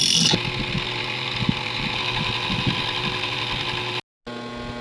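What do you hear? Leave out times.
Small 24-volt geared motor of a homemade mini drill press running with a faint, steady hum.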